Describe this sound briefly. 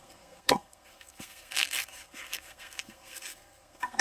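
A large knife chopping ears of corn on a flat stone slab.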